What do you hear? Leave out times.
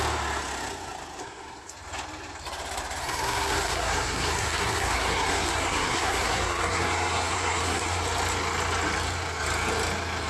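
Sonalika DI 745 Sikander tractor's diesel engine running steadily as it drags a levelling blade through loose soil.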